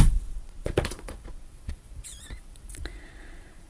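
Handling of stamping supplies on a craft desk: a sharp click just after the start, a few light taps about a second in, and a brief wavering high squeak about two seconds in.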